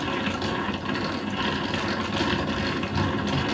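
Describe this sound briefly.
Soundtrack of GoPro riding footage playing through a TV's speakers: a steady engine-like noise with scattered small clicks.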